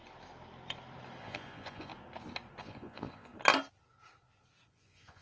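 Ratchet wrench clicking as it turns a cap-type oil filter wrench on the car's spin-on oil filter, the clicks coming unevenly over a few seconds, then a loud metallic clank just before the sound stops.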